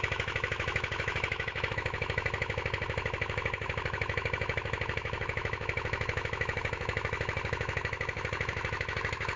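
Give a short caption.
Engine of a site concrete mixer running steadily with a rapid, even knocking beat.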